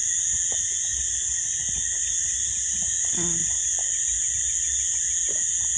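Steady night chorus of crickets and frogs, several high-pitched tones held without a break.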